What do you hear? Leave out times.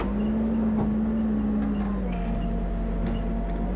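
Backhoe loader's diesel engine running steadily while the backhoe digs.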